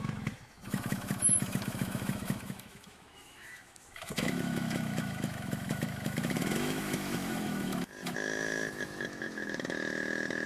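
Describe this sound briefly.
Motorcycle engine running through a series of cuts.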